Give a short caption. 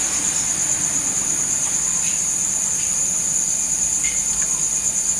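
Crickets chirring: a steady, high-pitched, rapidly pulsing trill. A few faint light clicks sound over it, as a nut is fitted by hand on the motorcycle's kick-start shaft.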